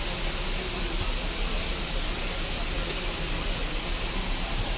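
Steady background hubbub of a busy street market: an even wash of noise with no single clear voice standing out.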